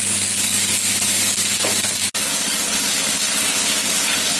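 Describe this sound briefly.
Sliced onion sizzling steadily in hot oil in a frying pan.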